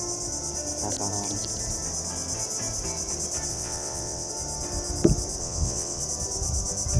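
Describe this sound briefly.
A steady, high-pitched insect chorus drones without a break. A few light knocks come through underneath it.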